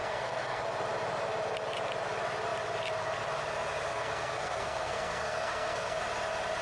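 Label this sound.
scooter engine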